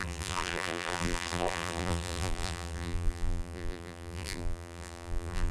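Water splashing and rattling as a hooked fish is scooped into a landing net beside a kayak. The splashing is heaviest about half a second in, followed by scattered knocks and rustles from the net and gear.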